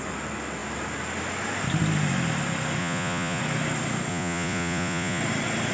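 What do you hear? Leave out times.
Tractor engine working under load as it pushes a ski boat on its trailer into the surf.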